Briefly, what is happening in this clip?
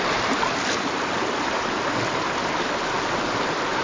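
Mountain stream rushing steadily over rocks close by.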